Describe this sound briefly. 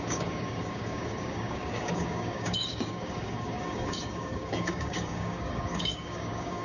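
TCM hydraulic metal-chips briquetting press running.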